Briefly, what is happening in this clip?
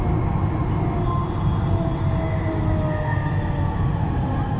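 Siemens VAL 208 rubber-tyred metro train running through a tunnel, heard from on board.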